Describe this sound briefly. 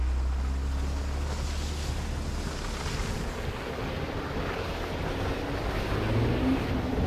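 Jeep Wrangler Rubicon driving slowly through snow: the engine running, its note rising and falling, over the noise of tyres on snow and wind on the microphone.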